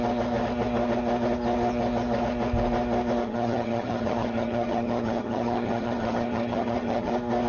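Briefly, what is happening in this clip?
A vintage Proctor Silex blender's small electric motor being run to burnout.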